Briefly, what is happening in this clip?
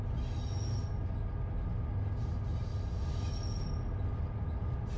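EMD F7 locomotive's 16-cylinder two-stroke 567 diesel prime mover running steadily at constant throttle, heard from inside the cab.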